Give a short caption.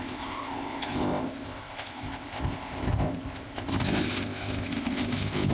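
Garbage truck's engine running close by, with scattered knocks and clanks and a few bursts of hiss.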